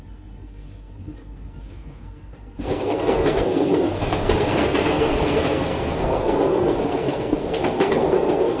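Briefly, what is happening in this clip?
Passenger train coaches running on the rails, heard from an open coach doorway.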